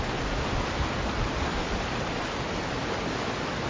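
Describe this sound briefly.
River rapids rushing over rocks: a steady, even roar of whitewater.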